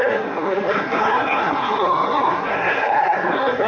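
Several voices shouting and calling over one another, rugby players and touchline spectators during a scrum and the attack that follows, with no single voice standing out.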